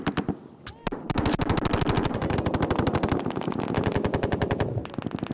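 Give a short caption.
Close automatic gunfire in a firefight.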